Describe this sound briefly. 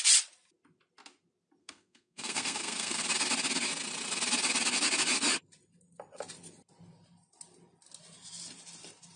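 Sanding or rubbing on the foam and balsa parts of a model airplane.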